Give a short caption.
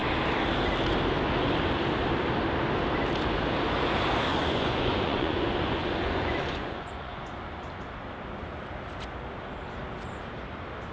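Boeing 777 freighter's GE90 jet engines on final approach, a steady jet rumble and whoosh with a faint falling tone as it moves away.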